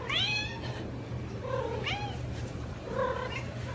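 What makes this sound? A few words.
cat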